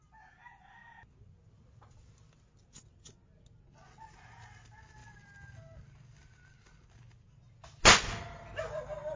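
Two lighter clicks about three seconds in, then a mini triangle firecracker going off with one sharp bang about eight seconds in. A rooster crows in the background, most clearly after the bang.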